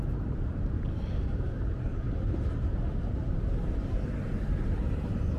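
Wind buffeting the microphone in a steady low rumble, over the general noise of a downtown street.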